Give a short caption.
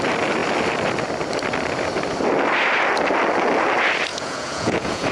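Wind rushing over the microphone of a camera on a motorcycle riding at highway speed, with road and engine noise underneath.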